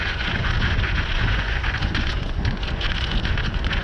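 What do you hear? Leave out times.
Wind buffeting a moving microphone with a heavy low rumble, over a steady hiss of tyres rolling through wet slush and thin snow on a paved path. The hiss eases a little in places.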